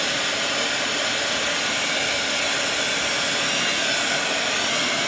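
Small handheld craft heat gun running steadily, its fan blowing an even hiss of hot air to dry a coat of paint.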